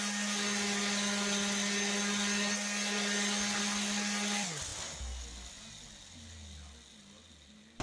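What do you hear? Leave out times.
Bench belt sander running steadily with a wooden mallet head held against the belt.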